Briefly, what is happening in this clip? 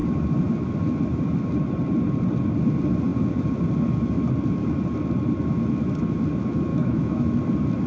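Jet airliner cabin noise heard from a window seat: the steady, even roar of the engines and airflow, with a thin steady whine above it.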